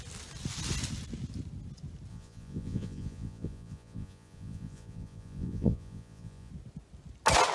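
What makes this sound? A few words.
pistol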